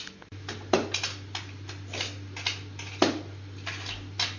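Dishes and utensils handled in irregular light clicks and clinks, about ten in all, over a steady low hum.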